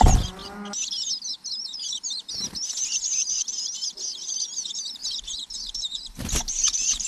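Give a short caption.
Long-tailed shrike nestlings giving high, continuous begging chirps. Three sharp knocks cut through.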